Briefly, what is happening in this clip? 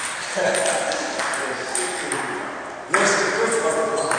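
Table tennis rallies.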